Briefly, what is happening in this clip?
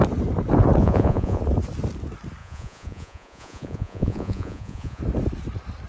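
Strong wind buffeting the microphone in gusts.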